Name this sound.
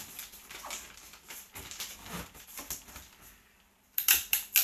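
wrapping paper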